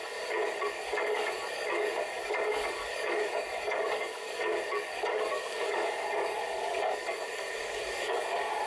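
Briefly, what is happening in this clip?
Sound module of a KISS large-scale model of the Harz narrow-gauge Br 99.23 2-10-2 tank locomotive, playing recorded steam-locomotive sounds through its small loudspeaker, with no bass.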